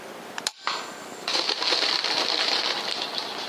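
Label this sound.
air rifle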